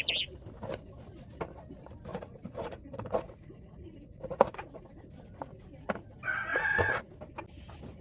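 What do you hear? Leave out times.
A knife cuts through raw potatoes onto a plastic cutting board in a series of sharp knocks.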